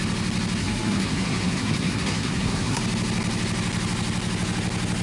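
Engine on a fishing boat running steadily: a low, even drone with a fast, regular pulse.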